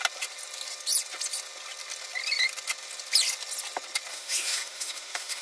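Zipper on the fabric grow-tent cover of an AeroSpring hydroponic tower being pulled closed in a series of short zipping strokes, with a few small squeaks.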